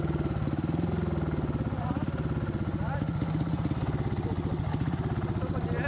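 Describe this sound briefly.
Small motorcycle engine revved over and over, its pitch rising and falling again and again. It is loud and starts and stops abruptly.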